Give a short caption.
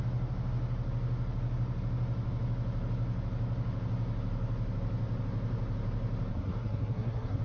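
Semi-truck's diesel engine running steadily at highway speed, heard from inside the cab with road and tyre noise.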